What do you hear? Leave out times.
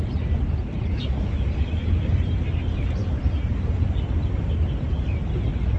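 Steady outdoor ambience dominated by a low rumble of wind on the microphone.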